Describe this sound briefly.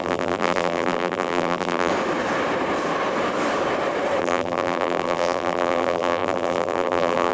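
Soviet-built 81-717/714 metro train heard from inside a car while running at speed through a tunnel: a loud, steady rumble of wheels on rails with a steady whine.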